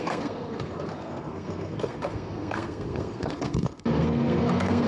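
Skateboard deck and wheels clacking on stone paving in a few scattered sharp knocks during attempted ollies and shove-its. Near the end a cluster of loud knocks and a heavy thump come from the phone being handled, then the sound cuts off suddenly and starts again.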